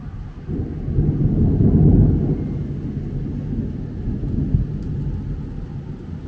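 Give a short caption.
Rolling thunder.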